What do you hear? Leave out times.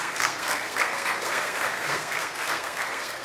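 The choir's last held chord.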